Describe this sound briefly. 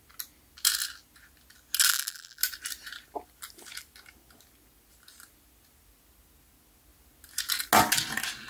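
Handling noise from a small die-cast toy minibus being turned over in the fingers: scattered light clicks, taps and rubbing. Two sharper knocks stand out.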